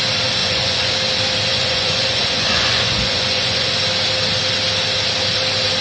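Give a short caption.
Fortezzo SCY-1520 diamond core drilling rig, with a vacuum hose on its dust collector, running steadily with a hiss and a steady whine.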